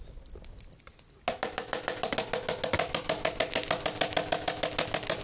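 A small engine starts abruptly about a second in and runs with an even, rapid beat of about nine pulses a second.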